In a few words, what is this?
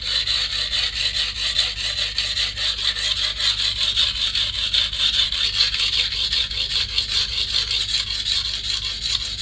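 knife sharpening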